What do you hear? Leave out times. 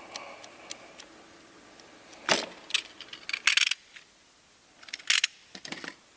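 A utility knife's long blade cutting through a rubber lower radiator hose. There are a few faint ticks.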